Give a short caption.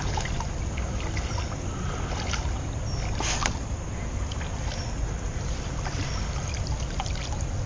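A hooked carp splashing and stirring the surface near a landing net: scattered short splashes.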